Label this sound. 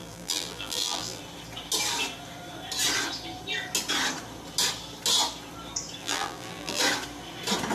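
wok stirring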